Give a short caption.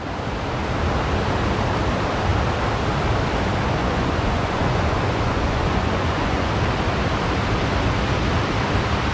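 Steady rush of a mountain stream flowing over rocks.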